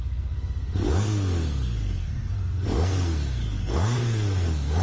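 2004 Honda ST1300's V4 engine through aftermarket Delkevic stainless slip-on mufflers, idling and then revved in four short throttle blips, each rising and falling back toward idle.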